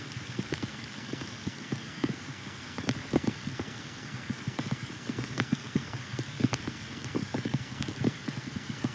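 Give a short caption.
Steady rain: a dense patter of many small drop impacts over a constant hiss.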